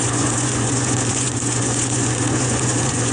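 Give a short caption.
Stick-welding arc laying hardfacing beads on a steel wear plate with tubular hardfacing rods at about 120 amps: an even crackling sizzle over a steady low hum.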